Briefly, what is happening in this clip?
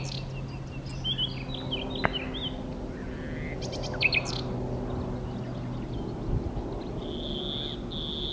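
Common nightingale singing.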